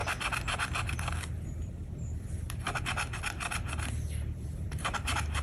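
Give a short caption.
The edge of a metal bottle opener scraping the latex coating off a scratch-off lottery ticket, in runs of quick strokes broken by a couple of short pauses.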